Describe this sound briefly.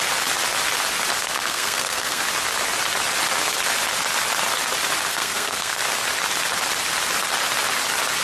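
Steady rain falling, an even, dense patter of drops.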